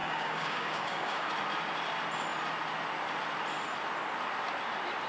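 Ride-on miniature railroad train rolling past, its wheels running steadily on the rails.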